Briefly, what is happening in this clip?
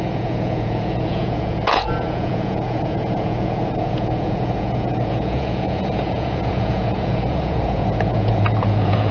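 Mini bike's 212cc Predator single-cylinder engine idling steadily.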